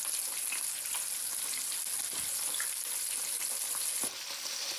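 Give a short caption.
Flour-coated chicken wings deep-frying in hot oil: a steady sizzling hiss flecked with small pops and crackles.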